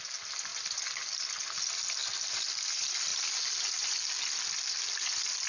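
Gram-flour-coated fish slices deep-frying in hot oil in a wok: a steady hissing sizzle with many small pops and crackles, growing louder about one and a half seconds in.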